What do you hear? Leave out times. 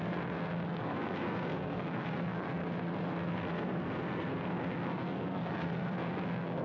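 Piston engines of a formation of propeller warplanes, Junkers Ju 87 Stuka dive bombers among them, droning steadily overhead.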